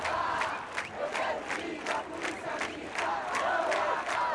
Sound Recording of the demonstration against the murder of Marielle Franco a few days ago.
Recorded on Avenida Paulista in Sao Paulo, on 15th of March.
Recording by a ORTF Schoeps CCM4 setup on a Cinela Suspension+windscreen.
Recorded on a Sound Devices 633
- Bela Vista, São Paulo - SP, Brazil, 15 March 2018